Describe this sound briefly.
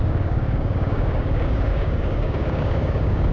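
Steady rush of wind on the microphone over the low rumble of a moving vehicle, with no distinct events.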